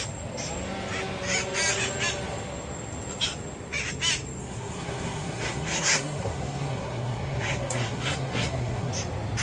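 Red-masked parakeets (cherry-headed conures) calling: a dozen or more short, sharp calls, often in quick pairs or runs, over a steady low hum.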